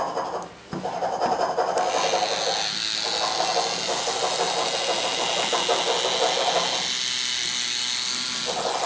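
Small battery-powered K'NEX motor switched on about a second in and running with a steady electric whir, a higher whine joining it a second later, while the paintbrushes on its plastic wheel rattle and scrape over the paper. The rattle stops briefly near three seconds and again for almost two seconds near the end.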